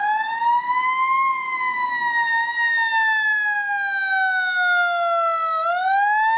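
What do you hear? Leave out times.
Fire engine siren wailing.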